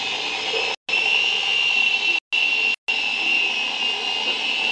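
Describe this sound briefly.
JinXinDa 325 toy RC helicopter flying: its small electric motors and rotor blades give a steady high-pitched whine whose pitch wavers slightly as it manoeuvres.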